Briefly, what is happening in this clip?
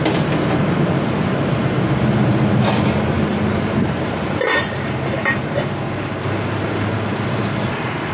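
A stainless steel pot of fish and vegetables boiling hard on a gas stove, a steady low rumble. A few sharp metallic clinks break in.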